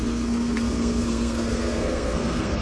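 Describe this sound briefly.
Ford Fiesta's four-cylinder petrol engine idling steadily and evenly. It runs smoothly on all cylinders now that a new ignition coil is fitted; the burnt coil had left it firing on only three cylinders and cutting out.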